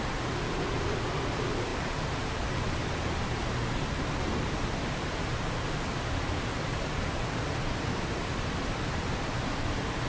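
Steady hiss of background room noise picked up by a microphone, with no distinct events.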